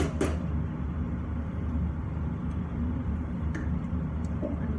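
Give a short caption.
Wooden spatula stirring pasta in pesto sauce in a steel frying pan.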